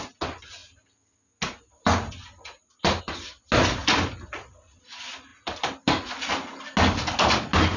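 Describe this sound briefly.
Gloved punches landing on a hanging heavy bag in quick flurries of thuds, with short pauses between combinations.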